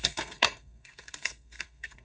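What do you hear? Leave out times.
A deck of tarot cards being shuffled by hand.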